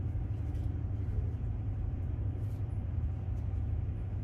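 Steady low rumble of city background noise with a faint steady engine-like hum.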